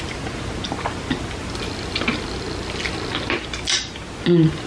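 Scattered small clicks and cracks from a cooked lobster claw being picked apart by hand and eaten, with a few sharper snaps near the end. A short closed-mouth "mm" hum comes shortly before the last snap.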